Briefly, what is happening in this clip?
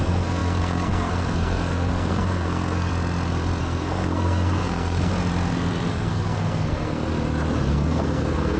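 Motorcycle engine running under way, heard from the rider's seat.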